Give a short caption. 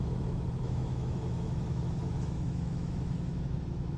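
Heavy diesel engines running in a low, steady rumble.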